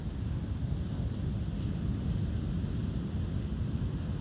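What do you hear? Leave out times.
Surf breaking and washing up a sandy beach.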